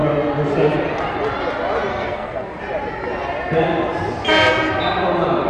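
Basketball game sound in an arena: a basketball bouncing on the hardwood court under voices from players and crowd, with a short high-pitched sound about four and a half seconds in.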